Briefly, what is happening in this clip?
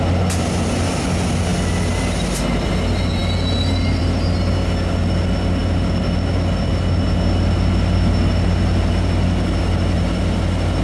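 Diesel passenger locomotive running steadily with a constant low hum and a few thin high steady tones.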